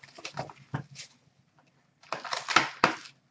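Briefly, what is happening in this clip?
A hockey card box and its packs being torn open by hand: irregular bursts of tearing and crinkling wrapper, with cards being handled.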